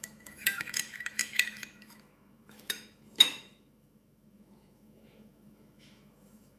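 Metal serving spoon clinking against a salad bowl: a quick run of light clinks in the first two seconds, then two sharper clinks, the louder about three and a half seconds in, followed by one more soft click near the end.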